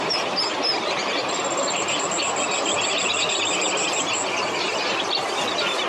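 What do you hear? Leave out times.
Outdoor natural ambience of birds calling over a steady background hiss.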